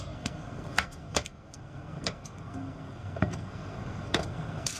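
Sharp, irregular clicks and knocks of a steel dough scraper against a stone counter and a metal scale pan as pizza dough is cut and weighed into portions, about eight in all, over a steady kitchen hum.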